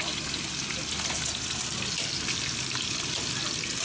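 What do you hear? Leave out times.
Okra deep-frying in a wok of hot oil: a steady sizzle. A few sharp clicks come from the wire spider strainer knocking against the wok.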